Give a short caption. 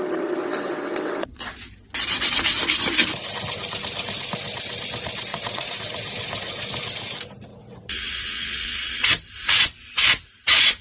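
Ash wood being sanded on a lathe.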